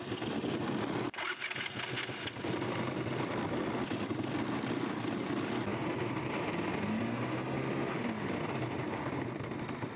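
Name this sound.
motorcycle engine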